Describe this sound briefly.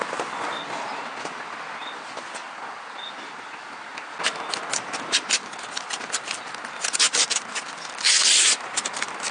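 Vinyl wrap film being cut with a razor blade and pulled off the grille: scattered clicks and crackles.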